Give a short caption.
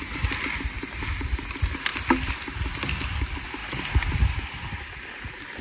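Liquid nitrogen boiling off in a cooler around an ice-cube tray, a steady soft hiss.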